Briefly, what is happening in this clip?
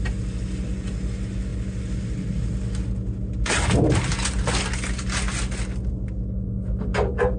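Blue protective plastic film being peeled off a thin metal sheet: a continuous crackling hiss.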